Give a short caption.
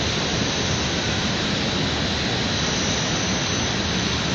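Steady rushing hiss of outdoor ambience picked up by a rooftop webcam microphone, even and unchanging, with no distinct events.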